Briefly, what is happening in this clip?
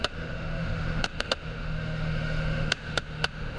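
Subaru Impreza WRX STI's turbocharged flat-four through an HKS Carbon exhaust, heard right at the tailpipe, pulling hard with its note rising through the gears and brief breaks at the shifts. After a lift off the throttle, a quick run of sharp pops and crackles comes from the exhaust on the overrun.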